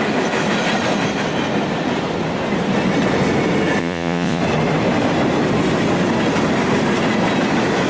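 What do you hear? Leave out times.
Norfolk Southern GE ES40DC diesel locomotive's air horn sounding a chord for a grade crossing: a long blast, a short one.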